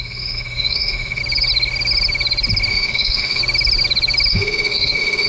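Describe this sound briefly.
Insects chirping, cricket-like, fading in.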